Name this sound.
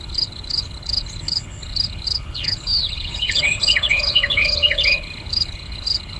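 crickets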